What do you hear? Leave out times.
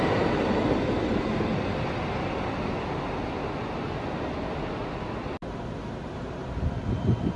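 Kintetsu electric train pulling out of the station.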